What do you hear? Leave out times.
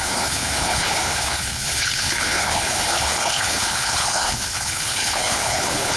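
Water jet from a ground fountain spraying up and splashing down onto wet ground, a steady hiss.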